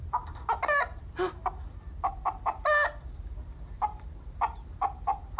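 Chicken clucking: a run of short, sharp clucks, with longer drawn-out calls about half a second in and again about two and a half seconds in.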